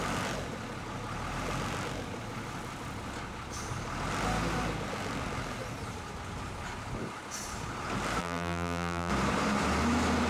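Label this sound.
wheel loader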